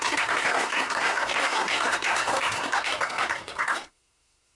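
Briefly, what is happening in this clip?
An audience applauding.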